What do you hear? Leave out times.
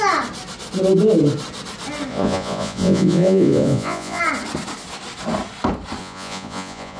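Hand-scrubbing of a plastic colander over a basin of soapy water: a stream of quick rubbing strokes.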